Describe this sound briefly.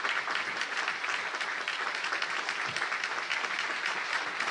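Audience applauding: dense, steady clapping.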